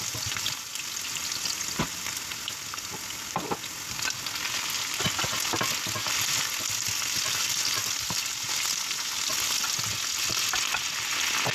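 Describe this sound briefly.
Chicken wings, green peppers and onions sizzling in a frying pan: a steady crackling hiss with scattered sharp clicks of stirring against the pan.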